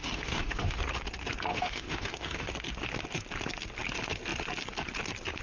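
Hooves and footsteps crunching on a gravelly dirt track as a yoked pair of bullocks walks along, a dense, irregular crackle of small clicks.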